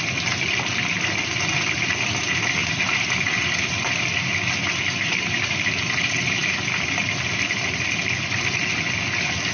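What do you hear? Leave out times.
Pieces of shark frying in hot oil in a wok.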